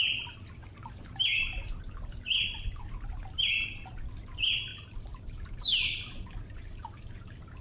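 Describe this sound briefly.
A songbird giving repeated short, sharp call notes, some sweeping downward.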